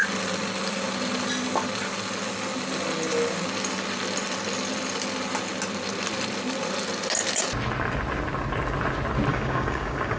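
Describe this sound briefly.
Ramen and seafood simmering in a saucepan on an electric hob, with scattered clinks and knocks of ingredients and utensils against the pot.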